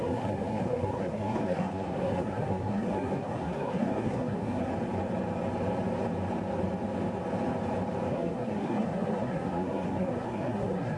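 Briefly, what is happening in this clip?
Gas forge firing: the burner makes a steady rushing noise.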